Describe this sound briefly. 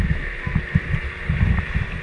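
Kayak paddling on calm water: faint water splashing and lapping, with irregular low gusts of wind rumbling on the microphone.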